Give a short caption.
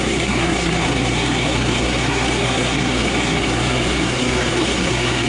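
A Woodland Mills HM122 portable bandsaw mill's gas engine running steadily while the band blade cuts through a pine log, with a thin steady whine over the engine.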